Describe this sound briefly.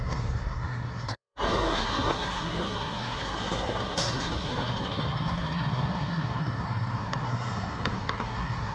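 A steady mechanical hum with scattered light clicks and knocks.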